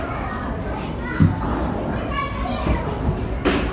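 Young children's voices and chatter in a large indoor hall, with a dull thump about one and a half seconds in and a sharper knock near the end.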